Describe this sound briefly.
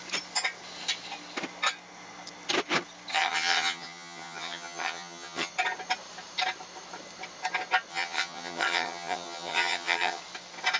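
Brass pipe fittings and copper tubing being handled and threaded by hand onto a steel air tank: irregular small metallic clicks and taps over a faint steady hum.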